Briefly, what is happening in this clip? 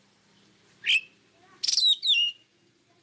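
Oriental magpie-robin singing: loud, short whistled notes that sweep downward in pitch, delivered in quick clusters of two to four with brief pauses between.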